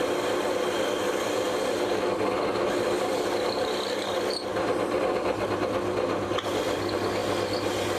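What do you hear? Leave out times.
An old benchtop drill press running steadily, its 9 mm bit boring down into a laminated wooden cylinder: a motor hum under the scraping of the bit cutting wood, with a few brief high squeaks.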